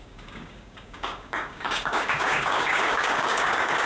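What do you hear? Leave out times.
Audience applause.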